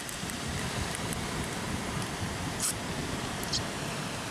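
Steady sea surf washing on a rocky shore, with two short high clicks about three seconds in.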